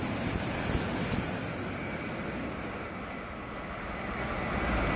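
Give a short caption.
A JR West 923-series Doctor Yellow Shinkansen inspection train passing close at speed: a loud, steady rush of wheels on rail and air with a high hiss.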